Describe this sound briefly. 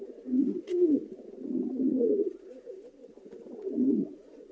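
Domestic pigeon cooing.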